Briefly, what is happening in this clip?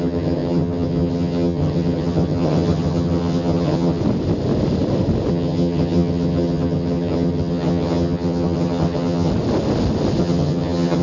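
Steady wind rumble on a helmet-mounted camera's microphone while riding, with a Junak M12 Vintage 125 cc motorcycle's engine running steadily underneath it.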